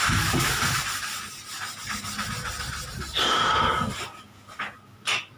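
Dry-erase board being wiped with an eraser: a rubbing hiss over the first couple of seconds, then a louder, fuller burst of noise about three and a half seconds in and two light clicks about a second later.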